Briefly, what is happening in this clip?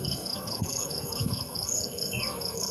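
Outdoor tree-canopy ambience of insects.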